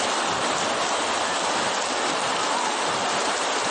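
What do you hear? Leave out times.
Heavy rain falling steadily onto floodwater and leaves.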